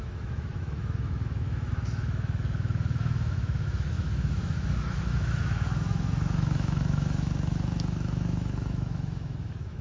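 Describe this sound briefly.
Motor vehicle engine running steadily.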